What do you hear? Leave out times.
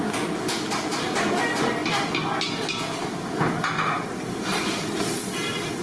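Long metal ladle stirring thick curry in a large aluminium pot, scraping and knocking against the pot's sides.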